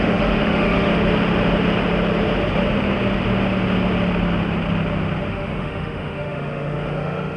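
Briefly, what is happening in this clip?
Yamaha MT-07's parallel-twin engine running steadily under throttle through a Jeskap GP Carbon aftermarket exhaust, with wind rushing over the microphone at road speed.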